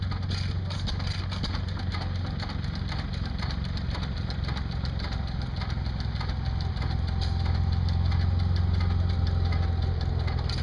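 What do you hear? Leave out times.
A 5 HP Challenge hit-and-miss engine running unloaded: a steady low engine beat with a constant patter of small mechanical clicks.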